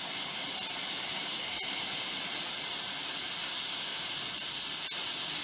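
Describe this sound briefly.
Steam locomotive letting off a steady, loud hiss of steam from low down at its front end, by the wheels.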